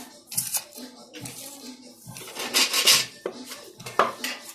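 A length of metal angle bar being handled: irregular metallic clinks and scrapes, densest about two and a half to three seconds in, then a sharp knock about four seconds in.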